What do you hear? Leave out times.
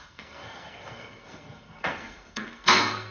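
Footsteps and a few sharp knocks on a tiled floor.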